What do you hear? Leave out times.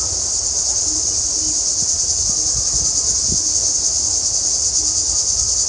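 A dense, steady, high-pitched chorus of many insects.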